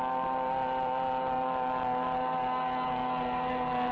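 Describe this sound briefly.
Snowmobile engine running loud at steady high revs as the sled speeds across the snow.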